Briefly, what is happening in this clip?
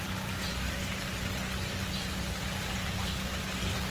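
Steady low machine hum over an even hiss.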